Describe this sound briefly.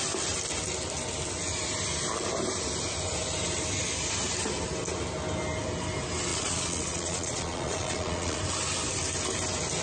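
Vacuum cleaner running steadily over carpet while sucking up a thick, clunky debris mix, with a few sudden rattles as pieces go up.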